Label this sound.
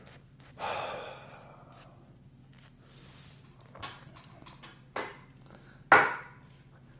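shaving brush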